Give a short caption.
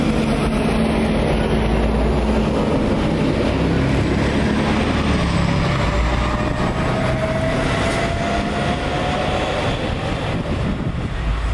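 SA134 (Siemens Desiro) diesel railcar pulling away and accelerating, its diesel engine running under load with a low rumble.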